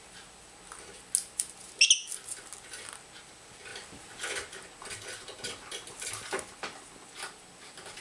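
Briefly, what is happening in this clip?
Senegal parrot pulling up a string on a wicker ring: scattered small clicks and rustles of beak, feet and string on the wicker.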